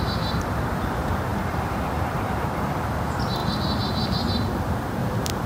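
A small songbird's rapid, high trill, about a second long: one ends just after the start and another comes about three seconds in. Under it runs a faint, steady low rumble, with a faint click near the end.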